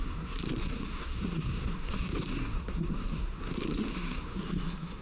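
Ginger-and-white cat purring close up while it is petted, the purr swelling and easing with each breath, about once every second and a half.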